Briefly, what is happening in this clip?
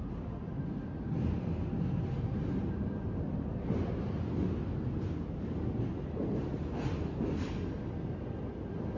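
Sydney Trains Tangara (T set) electric train running in from the tunnel and along an underground platform: a steady rumble with a few sharp clacks from the wheels on the rails and faint high squealing tones at times.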